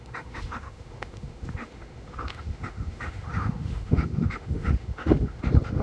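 A flock of ducks quacking, many short calls overlapping, growing louder and busier about four seconds in.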